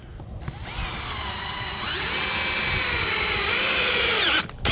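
DeWalt DCD771 cordless drill driving a 4-inch coated deck screw into wood: a motor whine that starts just under a second in, climbs in pitch, runs steadily for about four seconds, then slows and cuts off near the end, followed by a sharp click.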